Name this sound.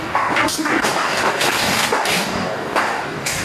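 cordless drill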